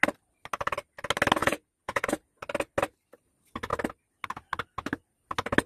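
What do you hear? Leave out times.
Steel carving chisel cutting into wood by hand: a quick, irregular run of short cuts and chip snaps.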